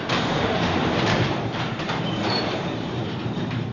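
Bicycle rolling up on pavement and braking to a stop: a rushing tyre-and-wind noise with scattered clicks and a brief high brake squeal about halfway through, fading near the end.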